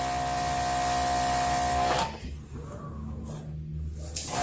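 Small airbrush compressor motor humming steadily. It drops out for about two seconds in the middle, then runs again.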